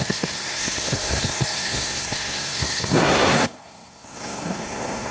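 Plasma cutter arc cutting through a metal plate: a loud, steady hiss with crackling. It cuts off suddenly about three and a half seconds in, when the torch comes off the work, leaving only quieter background noise.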